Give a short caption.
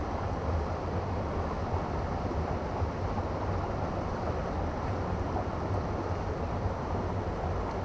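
Steady rushing noise of flowing stream water, with a strong low rumble underneath and no breaks.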